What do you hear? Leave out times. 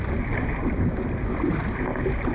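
Dragon boat under way: paddle blades splashing and pulling through the water, with a steady wash of water around the boat.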